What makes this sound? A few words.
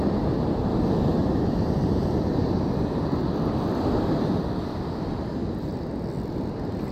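surf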